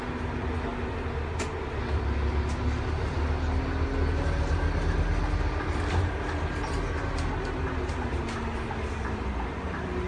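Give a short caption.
Diesel engine and drivetrain of a Scania N230UD double-decker bus, heard from inside the lower deck as the bus drives along.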